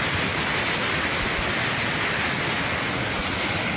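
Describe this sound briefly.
Muddy floodwater of a flash-flooding river rushing past, a steady, unbroken noise of turbulent water.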